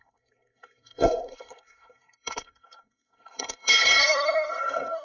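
A loud knock about a second in and a few sharp clicks, then a loud metallic clang about four seconds in that rings with several tones and dies away over about a second and a half.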